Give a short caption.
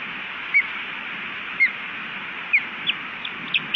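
Osprey calling: a series of short, high whistled chirps.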